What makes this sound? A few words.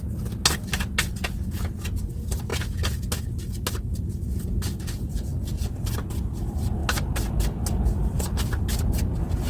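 playing cards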